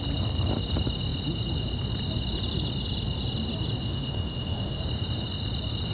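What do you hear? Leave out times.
Summer-night insect chorus, crickets and the like, a steady shrill trilling at two close pitches with a fast pulse, plus a few faint clicks.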